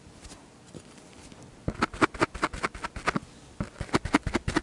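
A damp pad dabbed against the microphone: a run of quick, soft taps and clicks right at the mic, starting about two seconds in, with a short break just before the four-second mark.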